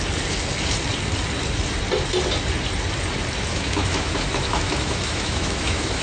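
Pork frying in a frying pan: a steady sizzle with scattered small crackles.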